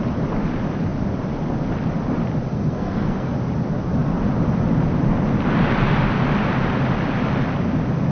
Mospalomas dunes, under the sand
hydrophones buried in the sand of dunes
San Bartolomé de Tirajana, Las Palmas, Spain, 29 January 2017, ~14:00